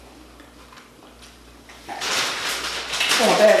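A few faint clicks of food being handled, then a person's voice: a loud breathy rush about two seconds in that turns into a voiced, falling groan near the end.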